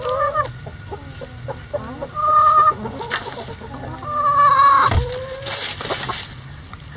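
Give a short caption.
A flock of backyard chickens clucking.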